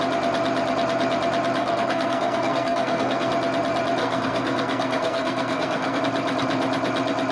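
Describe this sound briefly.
Janome domestic sewing machine running steadily at speed, its needle stitching rapidly in free-motion stitching with a steady motor hum.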